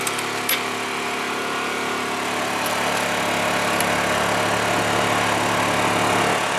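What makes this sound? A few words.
generator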